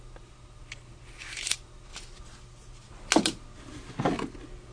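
Tools being handled and shifted by hand in an old wooden toolbox: a short scrape about one and a half seconds in, then a few sharp clinks and knocks of metal tools against each other and the box.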